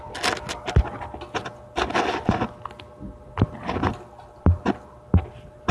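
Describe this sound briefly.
Irregular sharp knocks and thuds, about a dozen, with a few short bursts of rustling and a faint steady hum underneath.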